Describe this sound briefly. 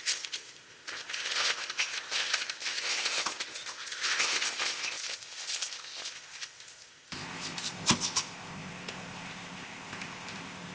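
Paper bag and wrapping paper crinkling and rustling as fried onion rings are unwrapped.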